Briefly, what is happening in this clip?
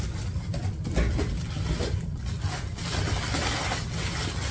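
Paper wrapping around a handbag rustling and crinkling irregularly as hands lift and turn the wrapped bundle.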